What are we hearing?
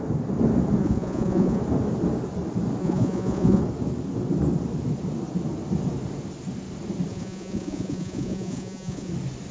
Soundscapes > Nature
STORM-Samsung Galaxy Smartphone, CU Thunderstorm, Rain, Distant Birds and Fire Truck Nicholas Judy TDC
Thunderstorm and rain; birds chirping and fire truck sirens heard in the distance.
birds, boom, chirp, crackle, crash, distance, field-recording, fire-truck, nature, Phone-recording, rain, rumble, siren, strike, thunder, thunderstorm